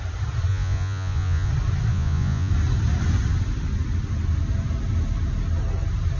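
Light aircraft engine droning with wind rushing in through the open jump door, heard from inside the cabin; it grows louder about half a second in and holds steady.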